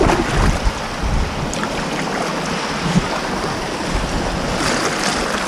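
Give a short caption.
Sea water washing and splashing around rocks, with wind buffeting the microphone in a steady low rumble.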